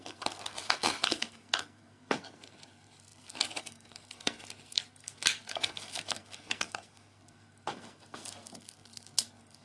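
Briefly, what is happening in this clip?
Plastic packaging crinkling and rustling in irregular bursts with sharp little clicks, as a small vinyl keychain figure is unwrapped and handled by hand.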